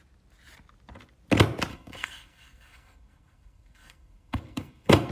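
Plastic hole punch on a paper-craft punch board clacking as it is pressed down through card stock, about one and a half seconds in and twice more near the end, with light paper handling between.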